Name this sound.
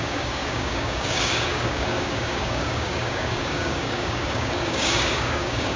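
breathing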